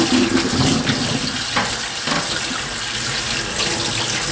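Kitchen tap running steadily onto tofu noodles in a mesh strainer, the water splashing into a stainless steel sink as the noodles are rinsed.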